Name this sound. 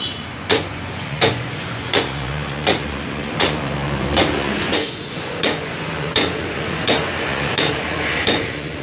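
hammer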